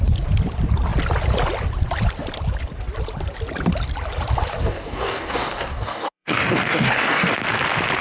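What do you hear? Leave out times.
Wind rumbling on the microphone over water splashing and lapping against an open canoe on choppy lake water.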